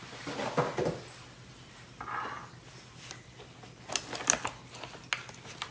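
Grocery packaging handled on a granite countertop: a cardboard box rustles as it is moved aside, then a cluster of light clicks and taps as plastic yogurt cups are picked up, the sharpest click about four and a half seconds in.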